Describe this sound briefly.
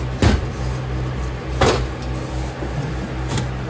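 Sand-packed metal mold flask halves set down and handled on a stainless steel table: a few sharp knocks.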